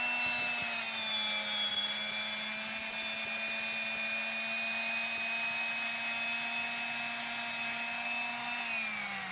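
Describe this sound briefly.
Magnetic drill press motor spinning up and running with a steady whine as its annular cutter bores through steel plate. The pitch sags a little as the cutter takes load.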